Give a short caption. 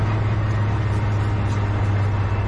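Renault Clio Cup race car's engine running hard under load.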